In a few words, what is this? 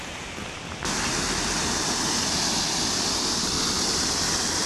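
waterfall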